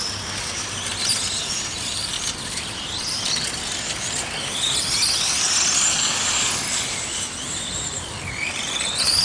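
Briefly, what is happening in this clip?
Several 1:8-scale electric RC racing cars lapping together. Their motors give high-pitched whines that rise and fall over and over as the cars accelerate and brake through the corners, overlapping one another.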